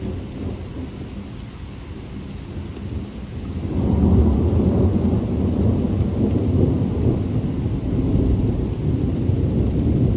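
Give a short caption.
Thunder rumbling in long low waves over steady rain.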